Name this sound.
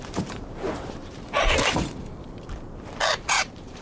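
foley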